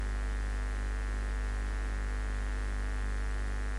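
Steady, faint electrical hum and buzz in the recording, many tones held level, with no other sound.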